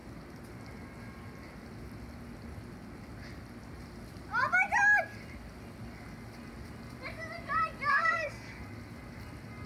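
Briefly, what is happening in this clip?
A child's voice in short, high shouts and exclamations, coming in a few separate bursts over steady outdoor background noise.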